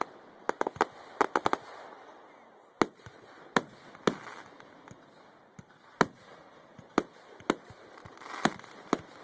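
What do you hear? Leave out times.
Aerial fireworks display.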